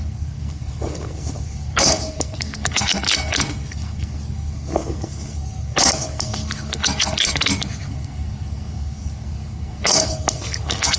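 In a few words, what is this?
rifle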